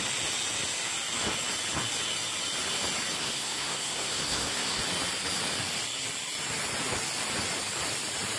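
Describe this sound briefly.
Two-stroke golf cart engine running loudly with a hissy, noisy sound.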